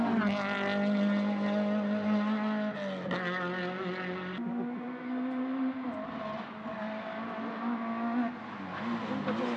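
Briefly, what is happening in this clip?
Hill-climb race car engines running at full throttle, their pitch climbing and dropping back through gear changes.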